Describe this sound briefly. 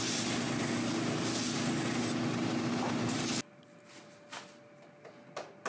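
Outsole stitching machine sewing through a boot's sole and welt.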